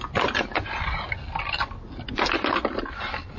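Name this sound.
stone slabs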